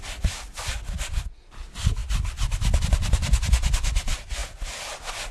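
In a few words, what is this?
paintbrush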